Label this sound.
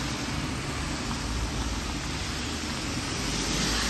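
vehicle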